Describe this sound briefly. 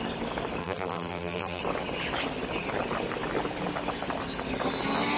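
A car driving, its engine and road noise running steadily.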